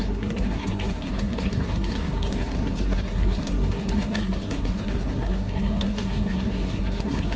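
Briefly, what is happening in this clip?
Thick tomato sauce simmering in a wok, bubbling and crackling steadily, over a steady low hum.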